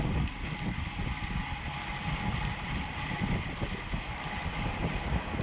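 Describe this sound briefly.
Steady rushing wind noise buffeting the microphone of a camera mounted on a road bike ridden at speed.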